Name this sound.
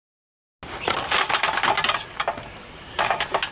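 handling clatter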